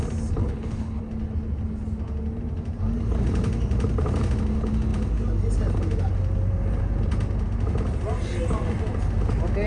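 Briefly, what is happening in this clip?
Inside a moving London double-decker bus.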